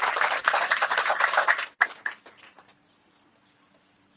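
Audience applauding. The clapping cuts off about two seconds in, a few scattered claps trail after it, and then only a faint steady hum remains.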